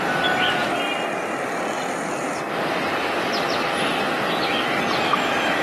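Steady distant outdoor hum with no engine passing close, with faint, short bird chirps scattered through and a single sharp click about five seconds in.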